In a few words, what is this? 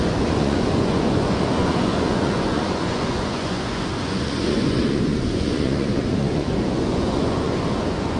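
ocean surf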